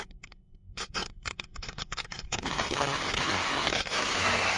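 Loud, overloaded wind and road rush on the camera microphone of a moving vehicle. It cuts in and out in choppy bursts for the first two and a half seconds, then runs steadily.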